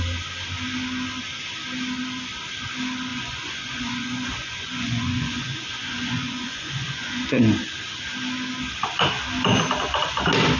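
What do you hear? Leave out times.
Steel timing gears of a Mitsubishi 4D34T diesel being slid into mesh by hand.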